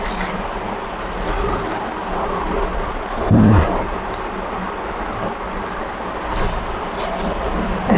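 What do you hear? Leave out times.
Aluminium foil wrapper crinkling and crackling as it is unfolded by hand.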